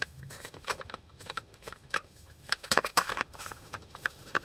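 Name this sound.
drill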